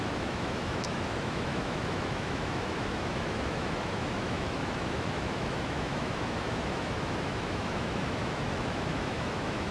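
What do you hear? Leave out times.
Steady, even hiss at a constant level.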